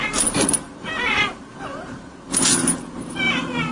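British Shorthair cat giving about four short meows in quick succession.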